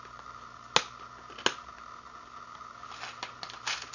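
Plastic clicks of discs being popped off the press-button hubs of a black plastic Blu-ray case: two sharp, loud clicks under a second apart about half a second in, then a flurry of smaller clicks and rattles near the end.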